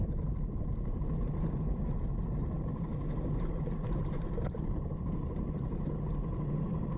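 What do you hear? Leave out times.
Small motorcycle's engine running steadily while riding a rough gravel road, with road and wind noise.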